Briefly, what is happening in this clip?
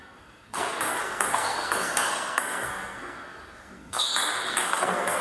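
Table tennis rally: the ball clicks sharply off rubber bats and the table, several hits in quick succession.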